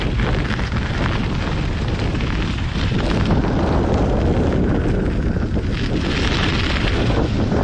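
Wind buffeting the microphone during a bike ride: a loud, steady rumble, with a brighter hiss swelling about six seconds in.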